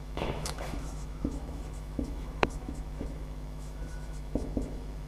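Marker pen writing on a whiteboard: short strokes and sharp taps of the tip against the board, over a steady low hum.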